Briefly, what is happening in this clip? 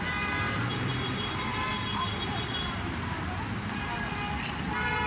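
Busy city street traffic: a steady noise of engines and tyres with car horns sounding several times.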